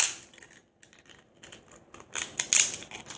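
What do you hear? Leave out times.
Dungeness crab shell cracking and crunching under a metal crab tool. It comes as a string of irregular sharp cracks.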